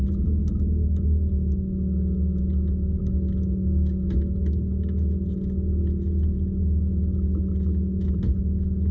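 Boat motor running steadily at a constant low speed, a steady low hum. Light clicks and taps of gear being handled in the aluminium boat come and go over it.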